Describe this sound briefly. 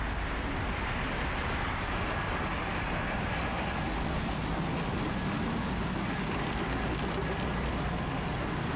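Steady road traffic noise from passing cars.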